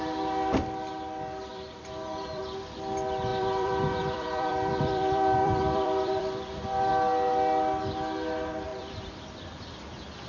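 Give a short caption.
Union Pacific freight train passing, covered hopper cars rolling by with low rumbling thumps from the wheels, while the locomotive's multi-note horn sounds a chord in long blasts.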